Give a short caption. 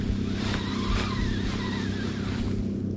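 Boat motor running with a steady low hum.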